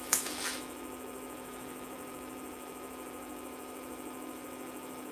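Steady mains hum over a light hiss, with two short clicks about half a second into the sound.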